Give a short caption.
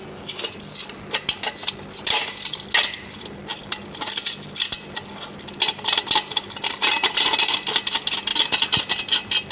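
Light metallic clicks and clinks of metal cart frame struts and small screws being fitted together by hand.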